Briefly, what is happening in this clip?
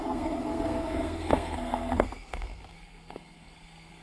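Motorboat running at speed across a lake: a steady engine hum over the rush of water and wind along the hull.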